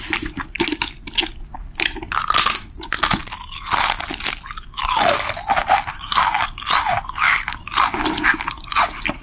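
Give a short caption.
Close-up mouth sounds of eating.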